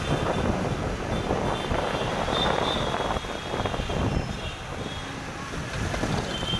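Wind buffeting the microphone, with street traffic, from a moving scooter. A steady rush and rumble, with faint high tones coming and going.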